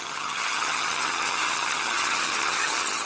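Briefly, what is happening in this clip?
A steady, even rushing noise like flowing water, with no distinct events.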